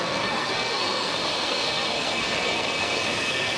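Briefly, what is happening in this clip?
F-4 Phantom II's twin J79 turbojets running at taxi power.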